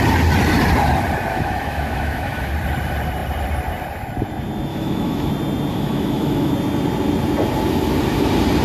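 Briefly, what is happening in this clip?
Trains running through on the line.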